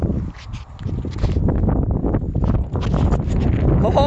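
Wind buffeting the phone's microphone as a heavy low rumble, with irregular thumps and rustles of footsteps on grass and the phone being handled.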